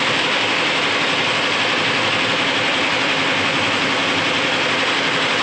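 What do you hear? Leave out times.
Multi-head computerised embroidery machine running, its row of needle heads stitching thread designs into fabric with a steady, rapid mechanical clatter.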